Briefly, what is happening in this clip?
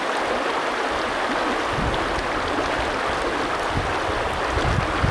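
Steady rushing of a shallow river flowing over rocks.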